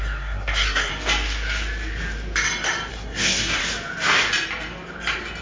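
An aluminium spirit level and a tile clattering and scraping against a plastered wall as they are set in place, in several short bursts.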